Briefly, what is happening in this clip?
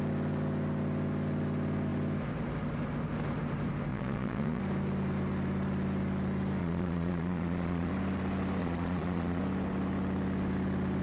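Cobra roadster's V8 engine running steadily at highway cruise, its pitch holding level over a haze of wind and road noise.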